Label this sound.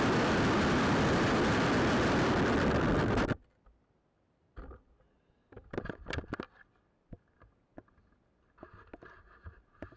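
longboard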